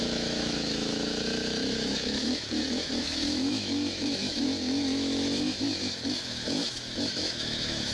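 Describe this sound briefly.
Dirt bike engine under way on a rough trail, revving up and easing off again and again, over a steady rush of wind and riding noise with frequent short knocks.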